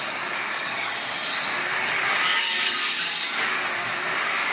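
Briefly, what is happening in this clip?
A steady rasping, scraping noise, like something rough being rubbed or scraped.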